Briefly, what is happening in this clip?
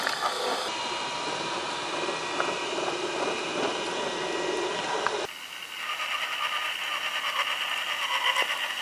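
RC4WD Trail Finder 2 scale RC crawler driving over rocks and dirt: the whine of its small electric motor and geartrain with the tyres crunching over stones.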